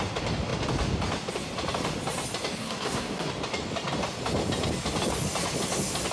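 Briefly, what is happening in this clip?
Freight container wagons rolling past at speed, their wheels clattering over the rail joints in a steady rush of noise.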